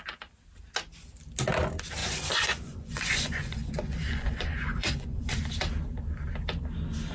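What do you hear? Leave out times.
Small handling sounds as thread ends are tied off by hand and a stiff bag panel is moved on the table: a scatter of light ticks and rustles.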